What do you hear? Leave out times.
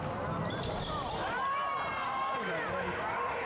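Basketball being dribbled on a hardwood gym floor, with the voices of spectators and players going on throughout in a large, echoing hall.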